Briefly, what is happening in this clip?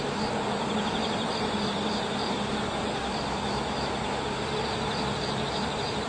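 Insects chirping steadily in a high, pulsing chorus, with a low steady background hum beneath.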